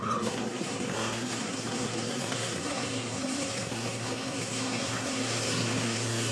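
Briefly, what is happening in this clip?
Portable fire pump engine running flat out with a steady low drone, feeding the hoses during a firefighting-competition attack.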